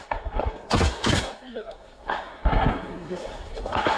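Rifle shots at close range: a sharp crack at the start, a loud pair of shots about a second in a third of a second apart, then two weaker cracks later on.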